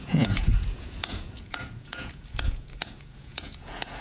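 A metal fork clinking and scraping against a glass mixing bowl as mashed avocado is stirred, in irregular sharp clinks.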